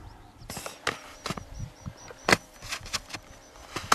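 Alpine skis and ski boots knocking and scraping on slushy summer snow as a skier gets set. A run of sharp, irregular knocks starts about half a second in.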